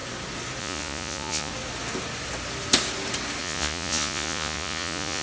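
Steady supermarket background hum of refrigeration and ventilation, broken by a few sharp clicks, the loudest about two and a half seconds in.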